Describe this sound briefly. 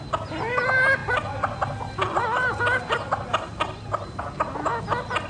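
Chickens clucking and calling.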